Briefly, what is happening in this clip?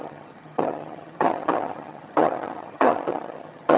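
Chalk on a blackboard, writing capital letters: about eight sharp taps at uneven intervals, one as each stroke starts.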